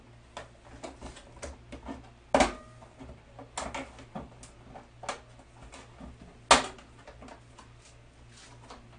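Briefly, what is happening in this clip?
Flat-head screwdriver prying the old plastic face off a microwave door: a run of clicks, scrapes and sharp plastic snaps as the face works loose from its clips.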